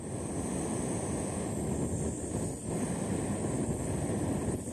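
Canister gas camping stove burning under a metal mug: a steady, even roaring hiss of the burner.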